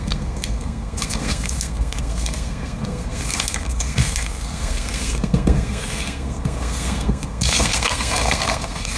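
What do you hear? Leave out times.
A thin paper KFC french-fries bag crinkling and crackling as hands fold and crease it, in irregular sharp crackles.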